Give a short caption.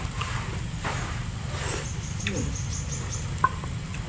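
Hot pot broth sizzling and bubbling on the stove, with chopsticks stirring and clicking against the pot and bowl.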